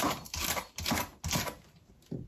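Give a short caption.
A kitchen knife slicing bell peppers into rings on a cutting board, each cut ending in a short knock on the board.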